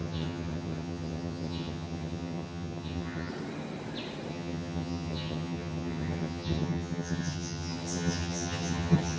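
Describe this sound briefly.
Outdoor nature ambience: a faint steady high insect-like tone and scattered single high chirps.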